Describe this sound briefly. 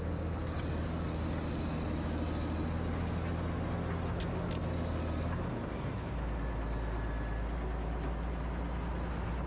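Caterpillar crawler loader's diesel engine running steadily, with a thin high whine over it that rises and falls.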